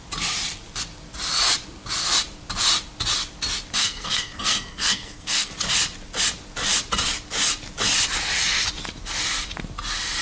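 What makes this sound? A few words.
paintbrush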